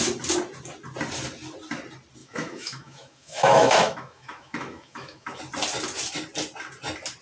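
Light knocks and clicks of a metal cake pan and a cardboard cake board being handled as a baked cake layer is turned out of its pan, with a louder clatter about three and a half seconds in as the pan is lifted off the cake.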